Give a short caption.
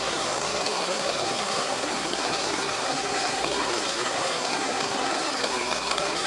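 Brother embroidery machine stitching out a design, its needle running at a fast, steady rhythm while the carriage moves the hoop back and forth.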